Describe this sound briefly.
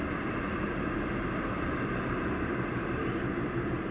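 Daejeon Metro Line 1 subway train running through a tunnel, heard from inside the car: a steady, loud rumble of wheels on rail.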